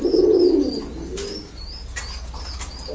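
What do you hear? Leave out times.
Mukhi pigeons cooing.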